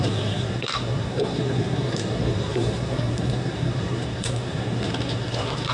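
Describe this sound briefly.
Scattered small clicks from pulling apart and eating pomelo segments by hand, over a steady low rumble.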